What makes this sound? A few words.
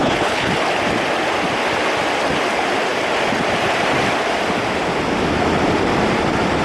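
river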